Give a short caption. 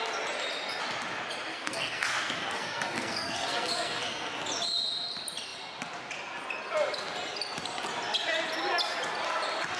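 Live court sound of a basketball game in a large, echoing gym: a ball bouncing on the hardwood floor amid players' and spectators' voices, with short high squeaks throughout.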